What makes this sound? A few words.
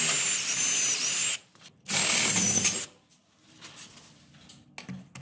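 cordless drill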